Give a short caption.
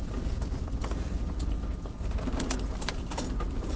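Motorhome driving slowly over gravel, heard from inside the cab: a steady low engine and road rumble with scattered sharp clicks and rattles.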